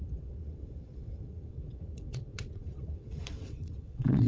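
A few faint metallic clicks from a spring bar tool working a watch spring bar at the lug, then a loud, sudden knock near the end as the spring bar slips free and springs away.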